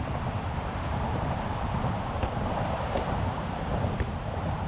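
Wind buffeting the microphone: a steady low rumble with no clear pitch, with a couple of faint ticks in the middle.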